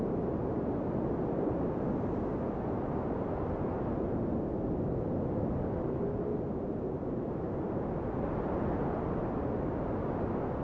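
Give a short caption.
Steady low rushing ambience of a snowstorm, an even rumble with a soft hiss above it and no separate events.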